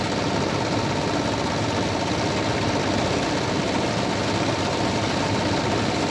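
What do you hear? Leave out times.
A J190NL engine and the paddy thresher it drives run steadily together, making a dense, unbroken mechanical din as rice stalks are fed into the threshing drum.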